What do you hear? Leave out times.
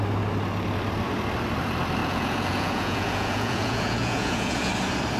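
Tobu 8000 series electric train standing at the platform.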